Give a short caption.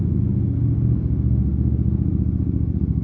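Royal Enfield Super Meteor 650's 648 cc parallel-twin engine running steadily under way.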